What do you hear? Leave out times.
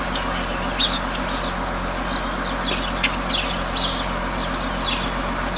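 Small songbirds chirping.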